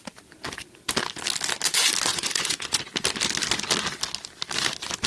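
Thin clear plastic packaging bag crinkling and crackling as it is handled and pulled off a doll-clothing item on a plastic hanger. It starts about a second in, after a few light clicks, and goes on in quick, dense crackles.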